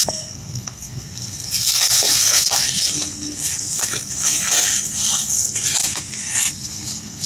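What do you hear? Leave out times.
Rustling and crackling in short bursts.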